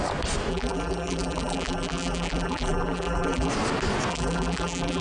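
Chalk writing on a blackboard: scratching strokes with sharp chalk taps at irregular intervals, over steady background noise.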